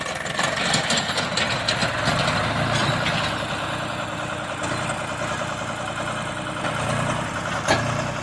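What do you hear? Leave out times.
Diesel engine of a JCB 3DX backhoe loader running under working load, its note rising and falling as it loads earth into a tractor trolley.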